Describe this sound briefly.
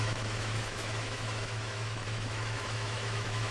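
Straight-piped International DT466 diesel of a Thomas school bus running with no muffler while driving, heard from the cab inside a road tunnel.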